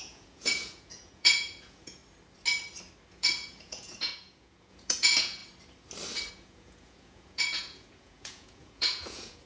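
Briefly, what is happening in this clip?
Metal cutlery clinking and scraping on plates while people eat.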